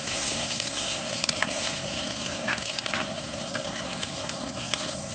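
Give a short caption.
Fried rice sizzling in a two-handled metal pan, stirred with a wooden spatula that scrapes and taps the pan now and then.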